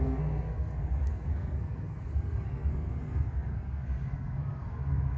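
Steady low rumble of road traffic, with engine hum rising briefly near the start and again near the end.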